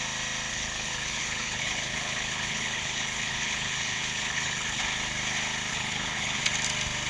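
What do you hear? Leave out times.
Briggs & Stratton 6.5 hp petrol engine of an 18-tonne hydraulic log splitter running steadily, driving the hydraulic pump while a log is split.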